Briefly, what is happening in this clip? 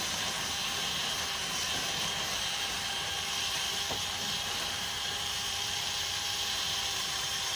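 Power drill running steadily, spinning a cleaning brush through a clogged dryer vent duct to clear the lint blockage.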